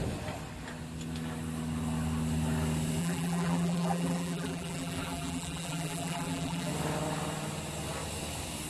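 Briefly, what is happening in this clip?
Narrow-gauge steam locomotive standing in steam: repeated bursts of steam hissing over a steady low tone.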